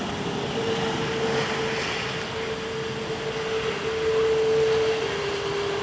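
Steady turbine whine from the stationary Iberia Airbus A330-200, its pitch stepping slightly up about half a second in and down again near the end, over a low rumble.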